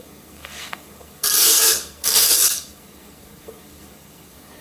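Metal spoon scraping thick oatmeal batter out of a cup and across a waffle maker's plates: two rasping scrapes of about half a second each, with a fainter one just before them.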